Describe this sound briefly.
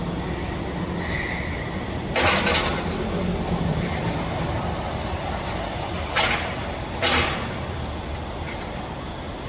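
Crates and goods banging as they are set down while a delivery lorry is unloaded.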